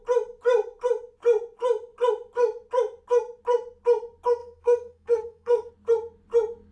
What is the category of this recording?
Sound effects > Human sounds and actions